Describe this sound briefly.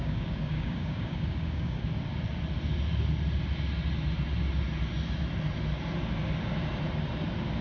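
Jet airliner's engines running as the arriving JAL jet rolls along the runway.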